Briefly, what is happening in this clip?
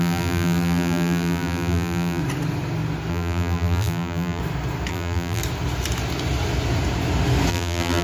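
A steady low mechanical hum runs under a few small clicks as the Nokia 105's LCD and circuit board are handled and pressed together.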